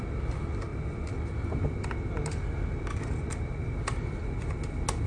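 Irregular sharp clicks and taps of a small T6 Torx screwdriver working the screws on a laptop's bottom cover, over a steady low background hum.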